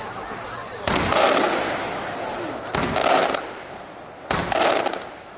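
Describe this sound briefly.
Aerial cylinder shells of a Maltese fireworks display bursting one after another: about a dozen sharp bangs, each trailing off.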